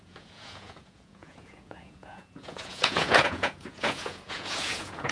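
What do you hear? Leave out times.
Sheets of paper being handled on a tabletop.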